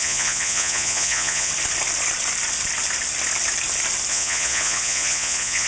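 Beer-battered cod pieces deep-frying in hot oil in a wok: a steady, dense sizzle with fine crackling.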